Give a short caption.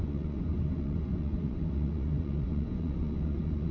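Airliner cabin noise while taxiing: a steady low rumble of the jet engines and rolling aircraft.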